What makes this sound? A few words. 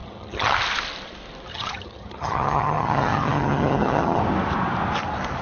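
wind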